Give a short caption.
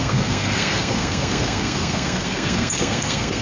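Steady splashing of a small waterfall spilling from a spout into a fish pond.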